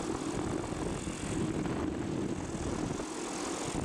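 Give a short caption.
Flexwing microlight trike gliding with its engine throttled back to idle for a practice engine failure, the engine ticking over and the pusher propeller turning, under a steady rush of air past the microphone.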